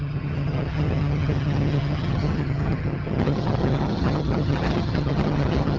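Heavy wind buffeting on the microphone of a car moving at speed, over road and traffic engine noise. The wind gets harsher a little over halfway through.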